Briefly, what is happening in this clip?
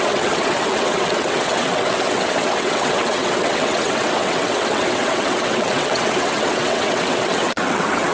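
Shallow stream water flowing over rocks, a steady rush.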